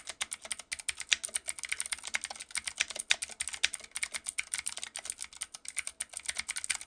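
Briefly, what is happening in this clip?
Typing on a Ducky One 2 Mecha Mini, an aluminium-cased 60% keyboard with Cherry MX Blue switches.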